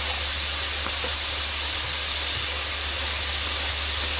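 Sliced pork shoulder and smoked bacon sizzling steadily in a frying pan, a constant even hiss, over a low steady hum.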